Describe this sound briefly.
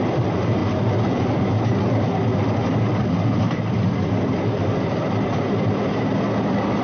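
Rail-mounted golf cart running along the railway track.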